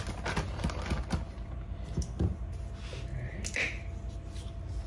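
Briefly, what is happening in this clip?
Plastic zip-top bag rustling and plastic containers clicking as cornstarch and a spice are poured and shaken into a bag of flour.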